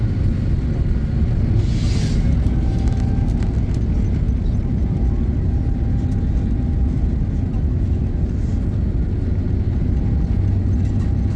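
Airliner cabin noise heard from a window seat as the jet rolls along the ground: a steady low rumble from the jet engines and the wheels, with light rattles. A brief hiss about two seconds in.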